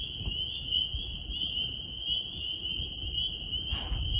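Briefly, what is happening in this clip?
A chorus of frogs calling at night: a steady, high-pitched trilling of many rapid calls.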